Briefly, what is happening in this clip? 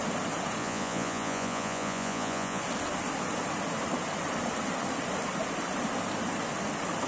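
Shallow rocky stream running over stones and small rapids: a steady, even rush of water.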